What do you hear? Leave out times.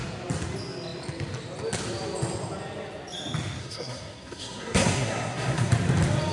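Volleyballs being struck and passed during a warm-up drill: repeated irregular slaps of hands and forearms on the ball, echoing in a large gym hall, with players talking and calling out throughout.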